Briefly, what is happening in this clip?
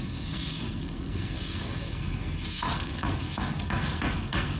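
Brindle puppies heard close up as they nose at a hand and are petted: soft rustles.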